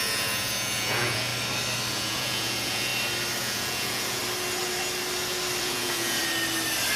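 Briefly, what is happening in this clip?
Table saw running and cutting wood.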